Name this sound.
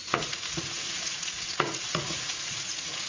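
knife chopping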